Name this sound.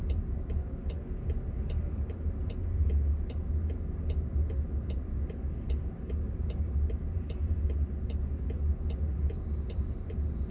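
turn signal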